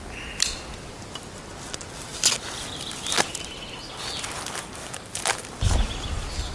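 Clear plastic parts bag of nuts and bolts being handled and opened: a few separate sharp clicks and crinkles, the loudest about half a second in, and a soft low thump near the end.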